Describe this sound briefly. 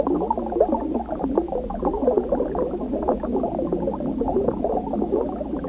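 Underwater ambience of steady, dense bubbling, with a low rumble beneath.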